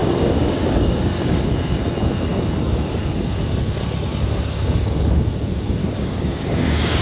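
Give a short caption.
Motorbike engine running while riding, mixed with wind buffeting the microphone.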